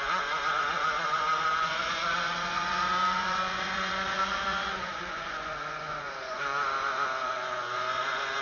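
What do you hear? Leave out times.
Two-stroke TKM kart engine heard from onboard, its revs falling into each corner and climbing back up on the straights, several times over.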